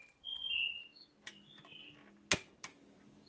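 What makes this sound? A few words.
bird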